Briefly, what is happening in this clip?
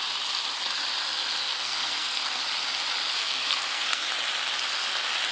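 Cabbage, green beans and Brussels sprouts sizzling steadily as they sauté in a pan, with a few light clicks of a silicone spatula stirring them.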